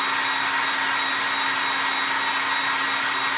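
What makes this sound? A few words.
hair dryer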